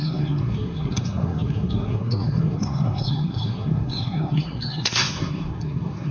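Airgun fired once at a fish in the water: a single sharp crack about four and a half seconds in. Birds chirp repeatedly before it, over a low steady hum.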